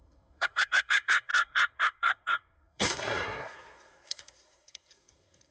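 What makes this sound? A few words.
shotgun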